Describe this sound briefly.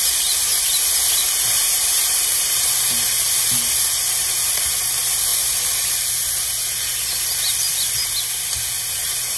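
Sliced onions and whole spices frying in oil in a stainless steel pan, sizzling steadily while being stirred with a silicone spatula.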